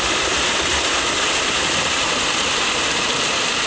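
Steady rushing of river water flowing around an inflatable raft on a whitewater river.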